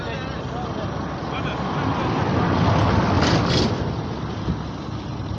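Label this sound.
voices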